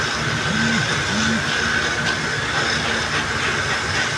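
Steady mechanical hiss and hum of workshop machinery running, with a few faint crackles in the second half while molten metal pours into iron molds.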